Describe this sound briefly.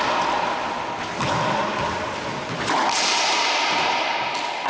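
Racquetball rally in an enclosed court: the sharp cracks of racquets striking the ball and the ball hitting the walls, about six impacts, each echoing off the court.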